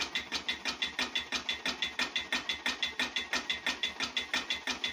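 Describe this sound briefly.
Antique Stirling hot-air engine running steadily, heated by a small burner flame.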